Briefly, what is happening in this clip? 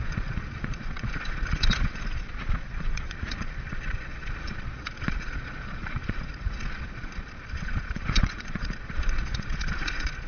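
Mountain bike riding over a bumpy dirt trail: a continuous rumble from the tyres and frame, with frequent rattles and knocks as the bike jolts over the ruts.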